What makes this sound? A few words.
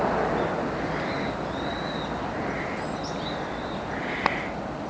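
bird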